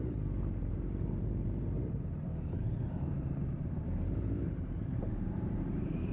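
Suzuki GSX-R sport bike's inline-four engine running at low revs as the motorcycle pulls away from a standstill and rides off.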